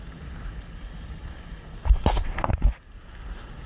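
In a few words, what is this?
jet ski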